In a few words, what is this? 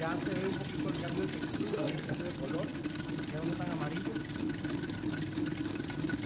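stand mixer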